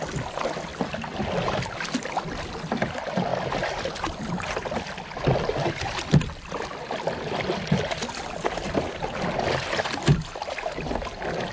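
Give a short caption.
Double-bladed kayak paddle strokes dipping and splashing into the sea, with water washing along the kayak's hull as it moves.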